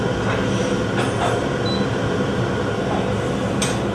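Steady low hum with one short, high beep about two seconds in from an electric cooktop's touch controls as a burner is switched on. A light click near the end.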